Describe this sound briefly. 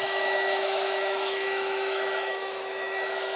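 Small heat gun running steadily, a loud rush of air with a steady whine, blowing over wet acrylic paint to pop surface bubbles.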